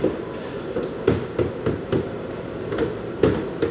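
About ten sharp, irregular knocks and taps of a car's plastic rear bumper cover being struck and pressed into place by hand, over a steady hiss.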